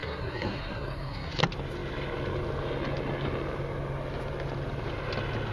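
Boat engine idling steadily under the sound of wind and water, with a single sharp click about one and a half seconds in.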